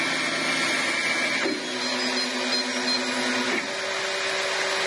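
MakerBot Replicator 2 3D printer running a print: its stepper motors whine in steady tones that jump to a new pitch twice as the moves change, over a steady mechanical whir.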